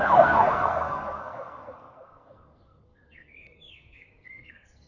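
An emergency vehicle siren in a fast yelp, its pitch rising and falling several times a second, fading away over the first two seconds. A few short bird chirps follow near the end.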